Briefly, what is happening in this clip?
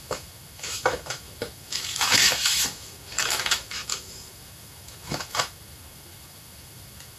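Scattered taps, scrapes and rustles as a wet stretched canvas is tilted by hand, set down on the covered worktop and lifted again.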